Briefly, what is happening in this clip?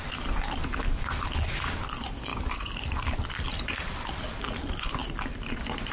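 Close-miked chewing of crispy deep-fried rice cakes (tteok).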